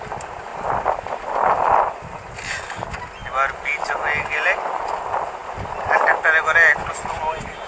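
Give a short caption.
A man talking, with wind buffeting the microphone.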